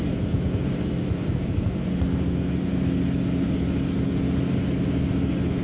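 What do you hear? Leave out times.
Log truck's diesel engine running steadily under way, a constant even drone with no change in pitch or load.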